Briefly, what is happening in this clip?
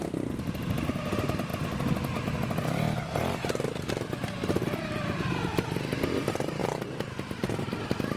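Trials motorcycle engine revving up and down again and again in short rises and falls of pitch as the bike is worked through a section.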